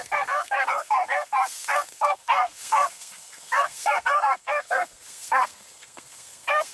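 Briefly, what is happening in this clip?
Two beagles baying while running a rabbit's scent trail.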